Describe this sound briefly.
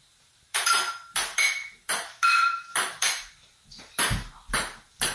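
A ping pong ball clacking back and forth, bouncing on a stone countertop and struck by metal frying pans, some hits giving a short ringing ping from the pan.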